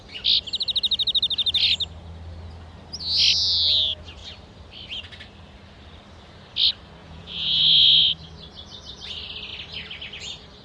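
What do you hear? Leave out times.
Small songbirds calling: a varied string of separate high chirps and calls.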